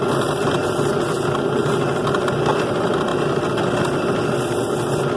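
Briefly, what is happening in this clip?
Drill press motor running steadily, spinning a sanding attachment against a wooden bowl, with a light sanding hiss that comes and goes.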